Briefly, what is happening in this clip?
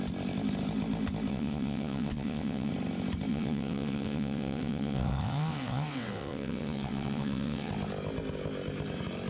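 Gas chainsaw running while cutting through the base of a tree trunk.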